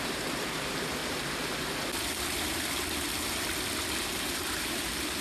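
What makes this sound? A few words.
running water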